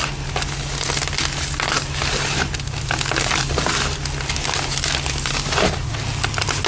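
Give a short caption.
Hands crushing, squeezing and pressing loose gym chalk powder, giving dense, irregular crunchy crackles, with a few sharper crunches standing out.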